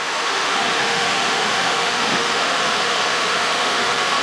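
Light single-engine airplane's engine and propeller running steadily at high power, swelling in loudness over the first second and then holding even.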